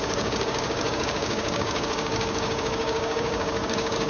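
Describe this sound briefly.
Multi-head Yuemei computerized embroidery machine with sequin attachments running, its needles stitching at speed in a fast, even clatter over a steady motor hum.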